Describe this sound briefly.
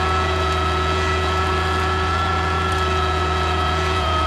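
Oliver 77 tractor's six-cylinder engine running steadily under load while pulling a plow, a constant low drone with a steady higher whine over it.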